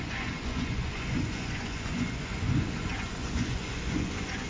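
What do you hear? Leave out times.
Automatic zipper-pouch form-fill-seal packing machine running.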